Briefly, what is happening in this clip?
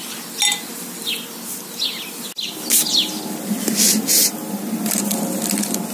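Wide flat brush stroking back and forth across watercolour paper in quick, scratchy spells, with a few sharp taps of the brush against a cup early on.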